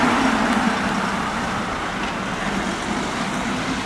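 A fire engine's diesel engine running steadily, a little louder in the first second.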